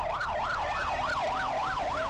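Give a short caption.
Several fire engine sirens sound at once.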